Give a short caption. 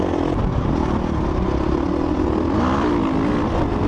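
Dirt bike engine running hard under the rider, its revs rising and falling again and again through the throttle and gear changes.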